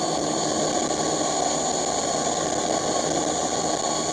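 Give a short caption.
Drone motors and propellers heard from the camera carried on board: a steady multi-tone whine that shifts in pitch now and then as the drone manoeuvres.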